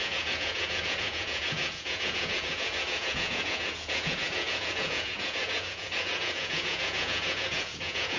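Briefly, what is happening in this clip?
Ghost-hunting spirit box rapidly sweeping radio stations through its speaker.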